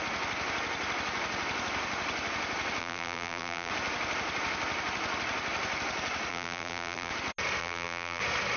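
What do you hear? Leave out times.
Engine-powered rice threshing machine running steadily, a continuous loud mechanical drone of engine and drum.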